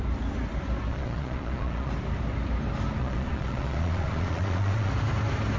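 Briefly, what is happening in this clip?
City street traffic with a double-decker bus's engine running close by.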